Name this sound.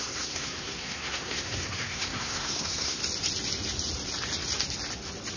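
garden hose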